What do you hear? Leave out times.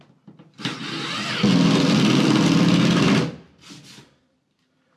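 Cordless drill driving screws into drywall.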